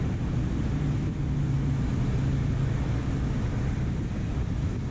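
Heavy tow truck's diesel engine running steadily, a rough low rumble with a steady low hum from about a second in until about four and a half seconds.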